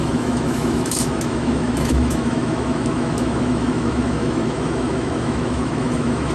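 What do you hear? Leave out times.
Steady machine hum, like a room air conditioner, running throughout.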